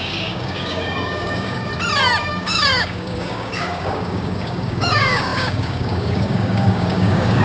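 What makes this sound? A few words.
parakeet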